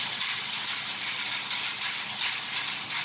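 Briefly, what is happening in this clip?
Indistinct men's voices talking over a steady, loud noise with a low hum underneath.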